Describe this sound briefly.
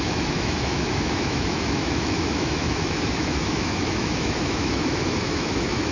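Wide waterfall in flood, muddy floodwater pouring over rock ledges: a loud, steady rushing of water.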